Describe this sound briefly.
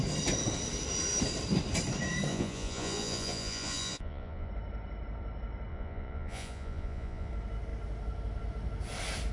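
Electric multiple-unit passenger train moving through station pointwork, its wheels squealing in high, wavering tones amid clicking and rumble over rail joints.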